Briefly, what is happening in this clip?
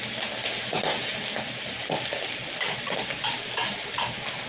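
Sliced mushrooms and onions frying in oil in a pan, with a steady sizzle and scattered sharp clicks and pops throughout.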